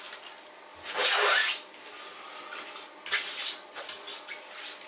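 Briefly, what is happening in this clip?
Water running steadily into an acrylic bathtub while a gloved hand rubs the foamy surface.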